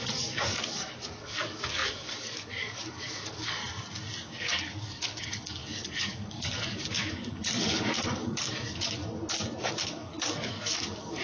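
Irregular sharp clicks and taps of an LED hula hoop being spun around the body and caught and passed by hand, several a second, coming thickest and loudest in the second half.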